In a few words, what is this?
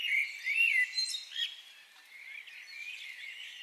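birds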